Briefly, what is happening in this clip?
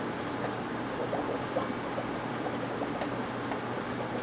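Aquarium water trickling and bubbling steadily.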